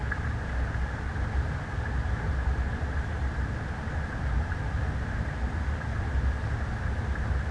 Lithuania, Pakalniai dam explored
4 tracks: 2 omnis and 2 hydros on the dam
10 July 2017, 12:25